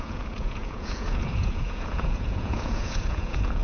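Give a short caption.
Wind buffeting the microphone of a helmet or bike-mounted action camera on a moving mountain bike, a steady low rumble with a few sharp clicks from the bike on the trail.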